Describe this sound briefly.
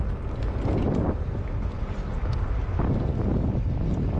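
Wind buffeting the microphone of a camera riding on a Cyrusher XF900 e-bike along a dirt trail, a steady low rumble, with scattered light clicks and rattles from the bike over the bumps.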